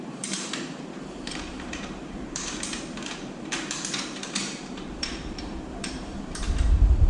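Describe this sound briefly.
Irregular metallic clicks and clinks of a hex key and other metal parts knocking against a mountain bike's rear derailleur and frame while it is adjusted by hand.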